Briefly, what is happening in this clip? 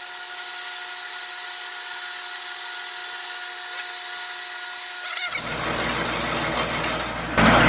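Milling machine running a homemade face mill across a cast-iron plate, taking a facing cut to bring it down to thickness: a steady whine of several fixed tones over a high hiss.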